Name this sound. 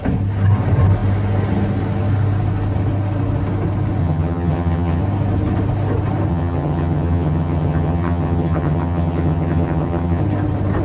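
washing machine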